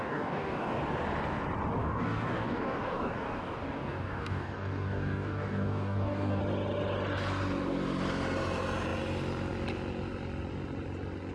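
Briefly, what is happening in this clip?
Motor vehicles passing one after another, each swelling up and fading away.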